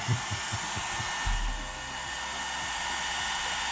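Handheld hair dryer running steadily, blowing hot air onto a snow globe's wooden base to soften the glue that holds the globe.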